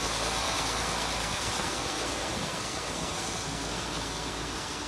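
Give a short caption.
John Deere 5460 self-propelled forage harvester's diesel engine idling steadily.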